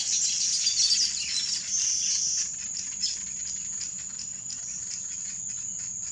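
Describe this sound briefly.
Village weavers chattering in a colony: many overlapping high, buzzy chirps and short calls over a continuous high-pitched buzz.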